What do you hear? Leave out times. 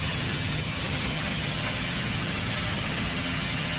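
Massey Ferguson 8690 tractor's six-cylinder diesel engine working under load while pulling a Väderstad Top Down cultivator, a steady drone with a broad rushing noise.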